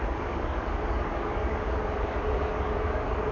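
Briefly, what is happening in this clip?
Airbus A350-941 airliner's Rolls-Royce Trent XWB jet engines running as it rolls out along a wet runway after touchdown: a steady jet rumble with a faint constant hum.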